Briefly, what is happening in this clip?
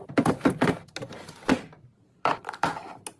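Plastic packaging and containers being handled up close.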